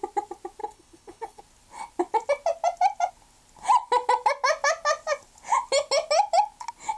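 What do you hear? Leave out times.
A woman laughing hard in several runs of fast, breathy giggles with short pauses between them.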